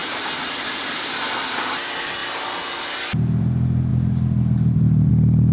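A pressure washer sprays with a steady hiss for about three and a half seconds. It cuts abruptly to a Nissan 350Z's 3.5-litre V6 idling steadily through a single-tip aftermarket Tomei cat-back exhaust, a louder, low, even drone.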